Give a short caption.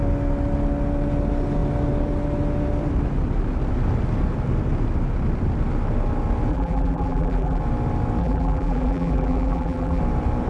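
Motorcycle engine running at steady cruising speed, with heavy wind rush on the microphone.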